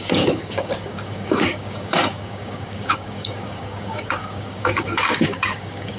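Irregular light clicks and taps of a plastic lamp housing and its wire leads being handled against an old bicycle dynamo, about seven or eight short knocks with quiet between.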